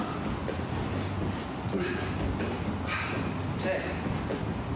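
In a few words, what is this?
voice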